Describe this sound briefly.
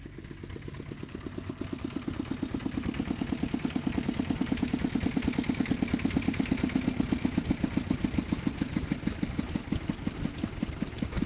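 A 1958 Kubota Universe KND5 engine on a Kubota KF rotary tiller running steadily with an even, rapid beat of firing strokes.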